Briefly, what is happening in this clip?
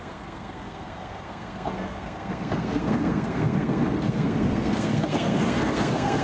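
A train passing over the level crossing.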